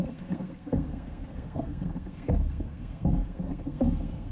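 Hobie Outback kayak under way on open sea: water slapping against the hull with a few low knocks, over wind rumble on the microphone.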